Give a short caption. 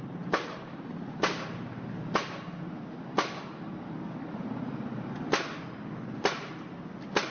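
Pneumatic nail gun driving nails into timber boards.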